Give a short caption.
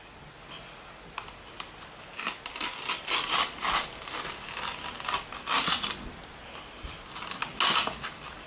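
Plastic blister pack and card backing of a small toy train's packaging crinkling and tearing in irregular bursts as it is pulled open by hand.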